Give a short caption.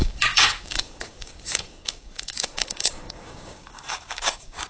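Adhesive tape being pulled and torn by hand while paper and ribbon are handled on a tabletop.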